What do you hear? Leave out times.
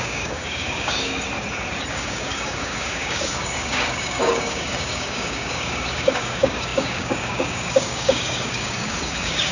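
Steady running noise of machinery, a low hum under a continuous rattle.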